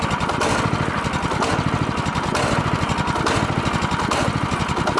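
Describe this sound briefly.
Small single-cylinder gasoline engine of a homemade go-kart running at a steady idle with a fast, even putter.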